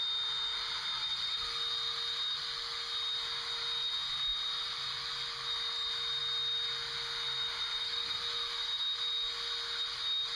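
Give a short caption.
Electric horse body clippers running steadily, with a high whine, as the blades cut through the horse's coat.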